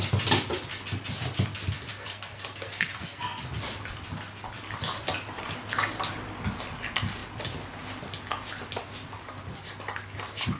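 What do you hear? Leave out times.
Two Kooikerhondje puppies eating dry kibble from stainless-steel bowls.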